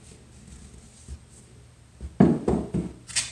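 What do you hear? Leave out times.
Blue painter's tape being peeled, torn and handled, a string of irregular short rips and rustles.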